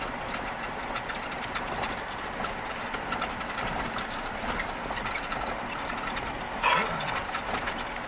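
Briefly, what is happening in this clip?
Jeep driving slowly on a gravel road, heard from inside the cab: the engine running under steady road noise, with many small clicks of gravel crackling under the tyres.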